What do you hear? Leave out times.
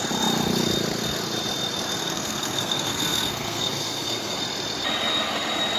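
Engine of a homemade tracked rice harvester running.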